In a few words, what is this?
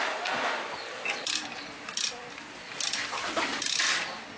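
ratchet wrench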